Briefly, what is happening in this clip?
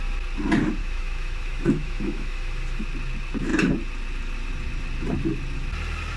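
Hyundai Tiburon's 2.0-litre Beta II four-cylinder engine idling steadily just after a cold start. Several sharp knocks and clatters sound over it.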